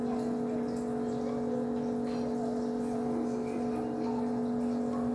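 Steady hum of a motor or appliance, holding a few even tones, with a few faint light clicks.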